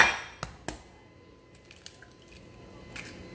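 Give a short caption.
Eggs being cracked open one after another: scattered sharp taps and cracks of shell with light clinks.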